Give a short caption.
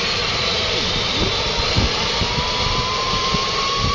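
Small gas turbine of a radio-controlled model jet running: a steady rushing roar with a thin whine that rises slowly in pitch.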